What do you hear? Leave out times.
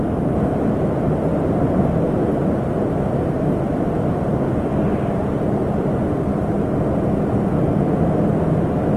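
Steady road and engine rumble inside a moving vehicle's cabin at highway speed.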